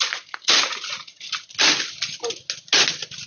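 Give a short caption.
Irregular sharp cracks and snaps of dry bamboo stems and twigs, with crackling and tearing of dry leaves between them, as a bamboo clump is broken into by hand.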